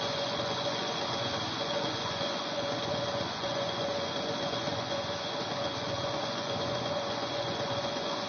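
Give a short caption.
Large band saw running steadily, with a constant whine and no change in load; no cut is being made.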